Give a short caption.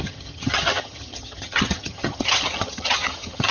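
Irregular rustling and sharp snaps, a few much louder than the rest, over a faint steady high whine.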